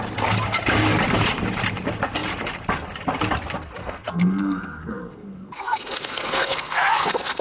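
Slowed-down, slow-motion sound of a bike crash: voices and noise stretched into deep, drawn-out low tones. A little before the end it cuts suddenly to normal-speed sound, noisier and brighter, with voices.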